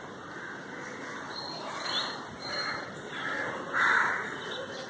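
A crow cawing, loudest once about three and a half seconds in, with a few fainter calls before it over a steady outdoor background hiss.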